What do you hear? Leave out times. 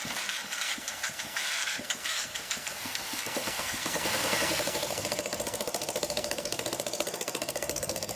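Homemade single-cylinder rotary-valve engine starting up.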